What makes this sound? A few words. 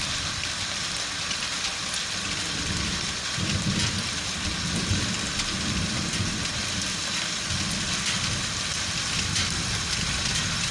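thunderstorm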